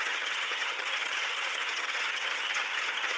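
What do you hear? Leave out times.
Studio audience applauding, a steady dense clapping throughout.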